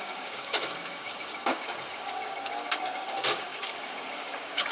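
Boiling water poured into tapioca starch and rice flour in a stainless steel bowl, which is stirred with a wooden spatula, with about five scattered clicks and knocks against the bowl.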